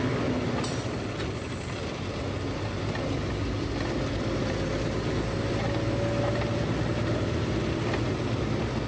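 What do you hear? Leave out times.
A truck's engine running steadily while driving on the highway, with tyre and road noise.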